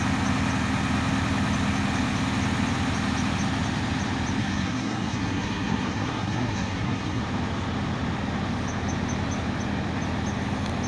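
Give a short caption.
Hydraulic excavator's diesel engine running steadily, with a low even hum. A faint, rapid, high-pitched ticking comes and goes over it.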